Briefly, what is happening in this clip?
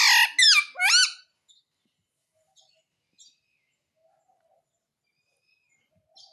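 Indian ringneck parakeet calling.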